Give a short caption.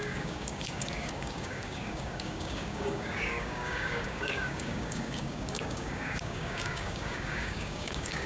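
Light scattered clicks and scrapes of a metal spoon spreading thick marinade over a whole fish, with faint short calls in the background.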